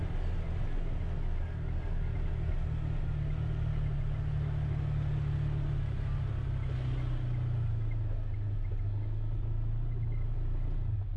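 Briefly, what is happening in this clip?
Motorbike engine running steadily under way.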